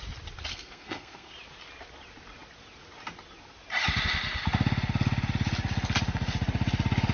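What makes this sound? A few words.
engine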